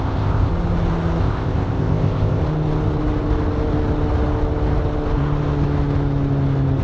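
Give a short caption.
Heavy wind buffeting on the camera's microphone at expressway speed, over the steady drone of a Kawasaki Ninja 1000's inline-four engine.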